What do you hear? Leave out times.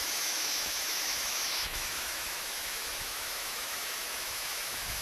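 Waterfall pouring down a rock face and splashing into its plunge pool: a steady rush of falling water.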